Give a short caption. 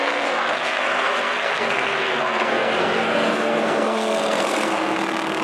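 A pack of street stock race cars running at speed around an oval track, their engine notes rising and falling as they come through the turns and pass.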